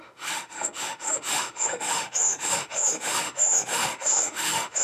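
Scratch stock's steel cutter scraping along the edge of a wooden board, pushed back and forth in quick short strokes, about three a second, each with a brief high squeak, as it cuts a bead profile into the edge.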